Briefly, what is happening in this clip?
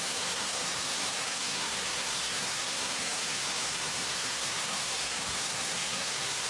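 Steady rushing of a waterfall, an even hiss of falling water with no change.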